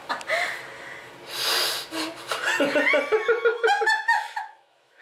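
Laughter in short pulsing bursts, with a short hiss about one and a half seconds in.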